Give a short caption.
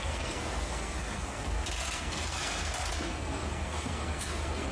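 Car assembly line noise during chassis mounting.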